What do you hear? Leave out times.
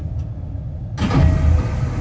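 JR 225 series 5100 electric train with Toshiba IGBT inverter drive, heard from inside a motor car as it slows to a stop.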